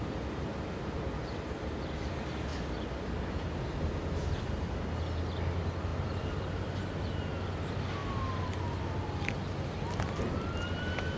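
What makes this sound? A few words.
siren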